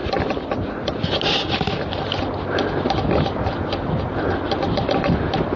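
Mountain bike rattling over a bumpy dirt and grass track: many small, irregular clicks and knocks over a low rumble of the tyres, picked up by a handlebar-mounted action camera.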